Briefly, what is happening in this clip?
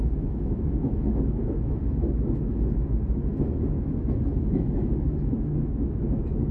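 VLocity diesel railcar running steadily through a tunnel, a continuous low rumble with no let-up.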